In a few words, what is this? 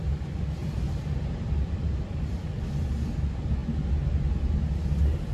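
train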